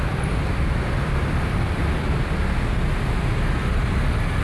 Traffic Noise, Underpass, Train traveling through, Sony PCM D50 + Soundman OKM II
Taoyuan County, Taiwan, 11 September 2013